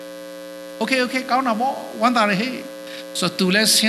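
Steady electrical mains hum from the sound system, heard alone for about the first second, then under a man's voice preaching into the microphone.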